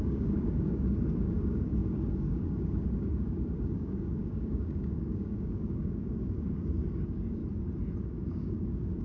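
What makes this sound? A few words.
airliner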